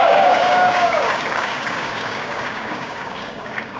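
Audience applauding, with a voice calling out over the clapping in the first second. The clapping peaks at the start and then dies away over a few seconds.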